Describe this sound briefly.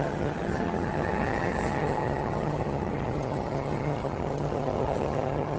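SEPTA Silverliner V electric regional rail train at a station platform: a steady mechanical hum and rumble with faint whining tones that drift slightly in pitch.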